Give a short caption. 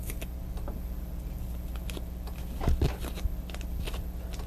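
Soft rustles, scrapes and taps of cut foam-rubber pieces being handled and pressed into place on a newspaper-covered table, over a steady low hum.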